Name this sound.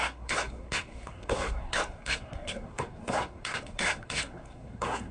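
spoon stirring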